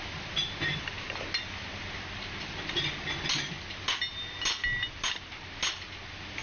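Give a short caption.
Heavy steel cane carrier chain parts knocking and clinking as a side plate is fitted over the link pins.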